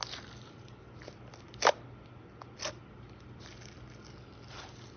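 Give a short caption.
Pink slime being squeezed and kneaded by hand, making irregular sharp wet clicks and pops in bursts with short pauses between.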